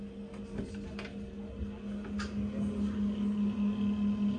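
A steady mechanical hum with a pulsing low drone that grows louder about two and a half seconds in, with a few light clicks in the first half.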